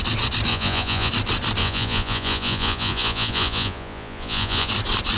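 Dry spruce stick scraped quickly back and forth against the rough edge of a rock, rasping a notch into the wood. The strokes come fast and even, stop briefly about three and a half seconds in, then start again.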